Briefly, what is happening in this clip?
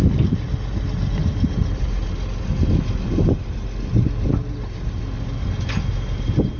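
Caterpillar 320 hydraulic excavator's diesel engine running under load as the machine climbs down off a trailer.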